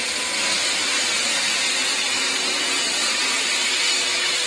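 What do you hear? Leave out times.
Beriev Be-200 amphibious jet's two turbofan engines running as it taxis: a steady, loud rushing hiss with a whine held through it.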